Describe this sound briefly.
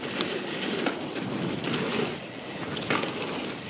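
Ibis Ripmo AF full-suspension mountain bike rolling fast over a packed-dirt trail: a steady rush of tyre noise and wind on the microphone, broken by irregular sharp clicks and knocks from the bike rattling over bumps.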